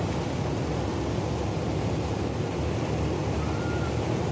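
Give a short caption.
Boeing B-29 Superfortress's four Wright R-3350 radial engines running loud and steady as the bomber taxis past.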